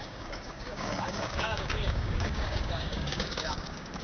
Five or six kids skateboarding.